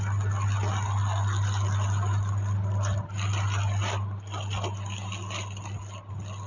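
Plastic courier mailer being torn open and the saree's clear plastic wrapping crinkling as it is handled, in irregular crackles with a few sharper rips, over a steady low hum.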